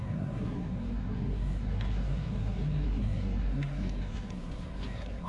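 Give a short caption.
A low, steady hum with shifting low tones, over which a kitten crunches dry kibble from a plastic plate in small, scattered clicks.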